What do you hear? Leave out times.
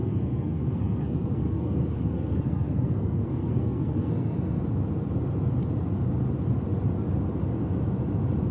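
Steady low rumble and rush of an Airbus A320-family jet airliner's engines and airflow, heard inside the passenger cabin during the climb.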